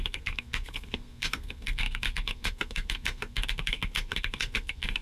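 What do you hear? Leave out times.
Monsgeek M2 mechanical keyboard with lubed Kailh Cream linear switches and Akko MDA double-shot PBT keycaps being typed on.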